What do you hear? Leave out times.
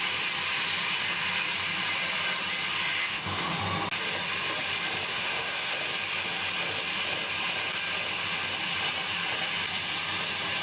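Bandsaw running steadily while its blade cuts into a thick wooden block.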